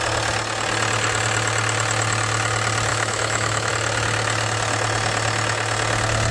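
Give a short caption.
Cat 262C skid steer's diesel engine running at idle, heard close up through the open rear engine door.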